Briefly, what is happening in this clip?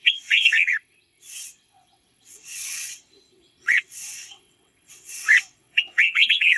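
Red-whiskered bulbul singing short, quick whistled phrases.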